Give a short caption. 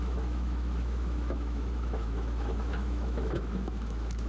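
Excavator's diesel engine running steadily close by, over the noise of muddy water rushing through a breached beaver dam.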